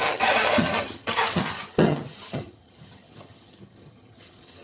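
Plastic packing bag rustling and crinkling as it is pulled off an elliptical trainer's frame and styrofoam end block, with a sharp knock about two seconds in. The handling is much quieter in the second half.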